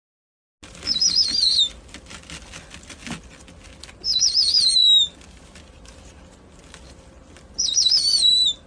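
Snowy owl giving three high-pitched, wavering whistled calls, each about a second long, a few seconds apart.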